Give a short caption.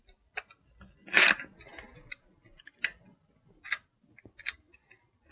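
Metal jigsaw blade being worked into a Ryobi jigsaw's tool-less blade clamp: a series of light clicks and small knocks.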